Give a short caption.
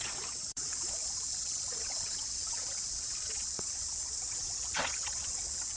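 Shallow stream water splashing and sloshing in short, scattered bursts as a man wades knee-deep and works his hands in it.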